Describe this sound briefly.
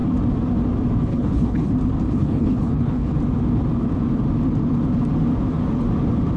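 Car driving at a steady speed: a steady low rumble of engine and road noise with no sudden events.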